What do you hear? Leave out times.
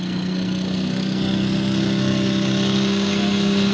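Ford 8210 super stock pulling tractor's diesel engine running flat out under load as it drags the pulling sled, a loud, steady, high-revving tone that climbs slightly in pitch through the run.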